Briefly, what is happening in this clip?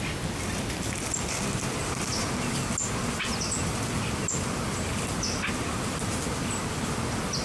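Small birds chirping in woodland.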